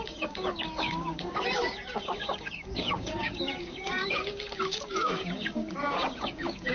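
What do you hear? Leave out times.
Flock of domestic chickens clucking, with many short calls overlapping one another.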